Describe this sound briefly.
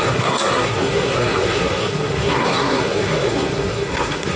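Handling noise from fingers turning a closed titanium-handled folding knife: a few brief rustles.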